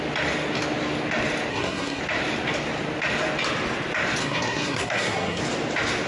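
Hydraulic floor jack being pumped to lift the front of a car: a click with each stroke of the handle, about one a second.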